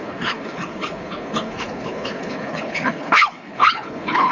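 A small dog gives two short, sharp, high-pitched yips about half a second apart, some three seconds in, followed by a fainter one near the end.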